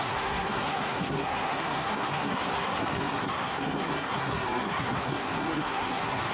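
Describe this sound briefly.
Vactor 2110 combination sewer truck running, a loud steady mechanical noise from its diesel engines and machinery.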